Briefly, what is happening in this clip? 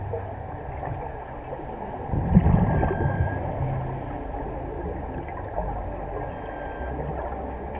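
Scuba diver's regulator breathing underwater.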